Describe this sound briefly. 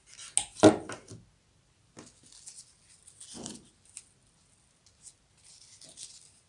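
Hands handling a grosgrain ribbon bow and a hair clip: scattered rustles and light taps.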